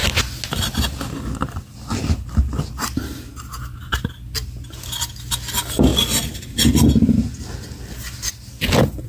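Handling noises from working the metal cover off an old car alarm horn: scraping and rubbing with scattered small clicks, and a few louder short knocks in the second half.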